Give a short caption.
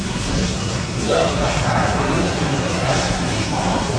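Footsteps of several people walking on a tiled hallway floor over a steady low rumble.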